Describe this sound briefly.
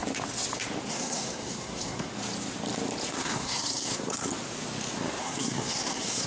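A kitten purring steadily while it plays on carpet, with soft irregular scuffs and rustles from its paws and a small cloth toy.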